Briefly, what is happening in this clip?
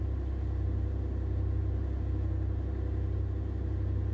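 Heavy diesel engine running with a deep, steady drone, heard from inside a vehicle cab.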